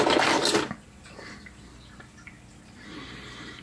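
Rustling, scraping handling noise on a workbench for about the first second, then near silence.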